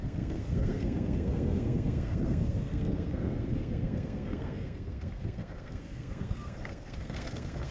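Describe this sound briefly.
Wind buffeting a helmet-mounted camera microphone and tyres rumbling over a dirt trail on a mountain bike descent.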